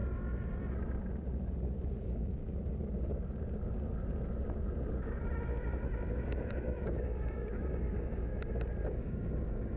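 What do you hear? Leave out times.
Wind buffeting the microphone of a moving bike rider, a steady loud rumble.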